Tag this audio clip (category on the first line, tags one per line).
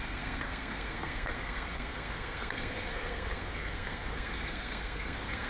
Soundscapes > Nature
modified-soundscape
sound-installation
nature
data-to-sound
phenological-recording
natural-soundscape
Dendrophone
alice-holt-forest
raspberry-pi
field-recording
artistic-intervention
weather-data
soundscape